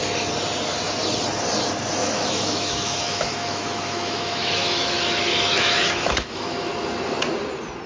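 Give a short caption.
Hoover vacuum cleaner running on carpet.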